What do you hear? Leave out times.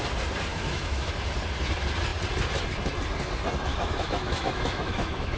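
Freight train of tank cars and open gondola wagons rolling past, steel wheels clattering on the rails over a steady, heavy rumble.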